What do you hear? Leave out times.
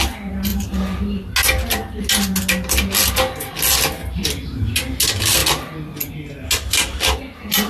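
Hand ratchet clicking in quick runs as it tightens the bolts of an engine's timing cover, with short pauses between runs.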